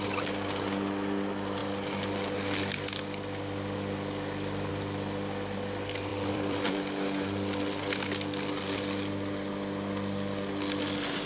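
A motor runs steadily at a constant pitch, a low hum, with light scattered clicks and rustles over it.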